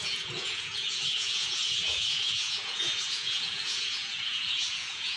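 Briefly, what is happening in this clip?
Many small birds chirping and twittering at once, a dense, steady chorus.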